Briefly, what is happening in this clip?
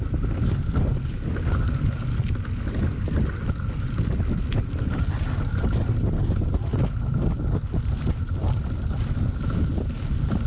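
Wind buffeting the microphone of a moving bicycle, a loud, unbroken low rumble, with a thin steady tone running above it.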